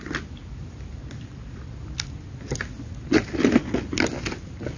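Mostly quiet handling of a plastic ration-food pouch: faint crinkling and rustling with scattered small clicks, a little louder for about a second past the middle.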